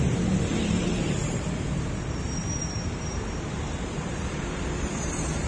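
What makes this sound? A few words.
road traffic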